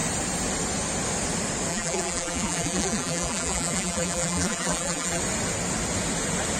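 Steady rushing noise, even throughout, with no distinct splashes or other events.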